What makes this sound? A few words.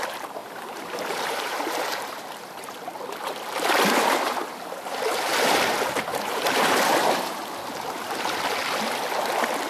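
ocean waves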